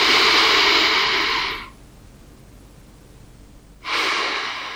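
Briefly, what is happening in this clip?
A man's faint breathing.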